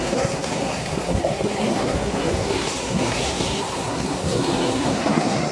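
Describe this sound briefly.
Sea waves washing and breaking over rocks along a rocky shore, a continuous surf hiss that swells now and then, with wind buffeting the microphone.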